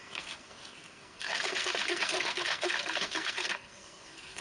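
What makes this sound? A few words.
plastic bottle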